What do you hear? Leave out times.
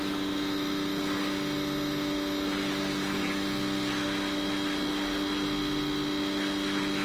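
Electric pressure washer running steadily, its motor hum under the hiss of the water spray.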